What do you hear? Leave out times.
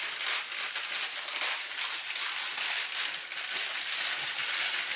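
Plastic packets of dried bihon rice noodles being crinkled and torn open by hand: a dense, continuous crackling.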